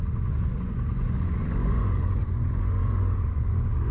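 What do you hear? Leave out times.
Dual-sport motorcycle engine running under way on a dirt road, heard from the riding bike, its note rising and falling as the throttle changes.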